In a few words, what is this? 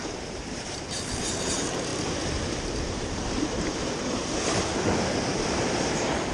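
ocean waves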